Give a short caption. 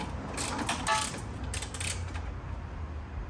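Ratchet wrench clicking in short, irregular runs as the 10 mm nuts holding a car horn to its bracket are worked off.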